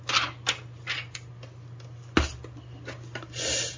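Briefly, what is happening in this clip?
Hands handling small objects: scattered sharp clicks and taps.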